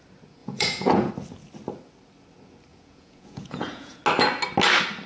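Chrome ratchet, socket and aluminium AN wrench clinking as they are handled and set down on a table: sharp metallic clinks in three clusters, about a second in, near four seconds and, loudest, near five seconds.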